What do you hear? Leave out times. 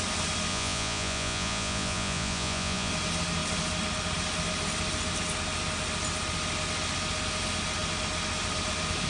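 Diesel locomotive idling steadily: a low engine hum with a constant whine above it, no change in speed.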